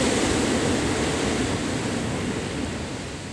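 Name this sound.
ocean waves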